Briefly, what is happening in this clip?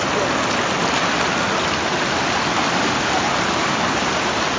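Steady hiss of running water and rain, with scattered small clicks.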